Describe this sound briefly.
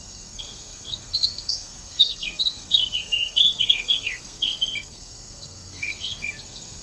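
Wild songbirds singing and chirping in woodland: groups of short, high chirps and trills with quieter pauses between them, over a faint steady high hiss.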